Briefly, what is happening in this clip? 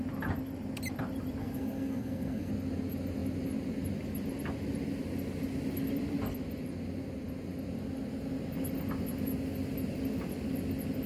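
Hyundai crawler excavator's diesel engine running steadily under digging load.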